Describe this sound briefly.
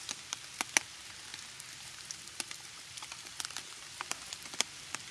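Raindrops tapping on a clear plastic umbrella: sharp, irregular taps over a faint steady hiss.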